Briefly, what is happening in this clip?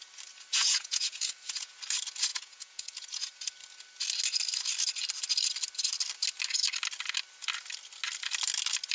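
Hands handling cables and 3D-printed plastic case parts while fitting a small server into its enclosure: faint, irregular clicks, scrapes and rustles.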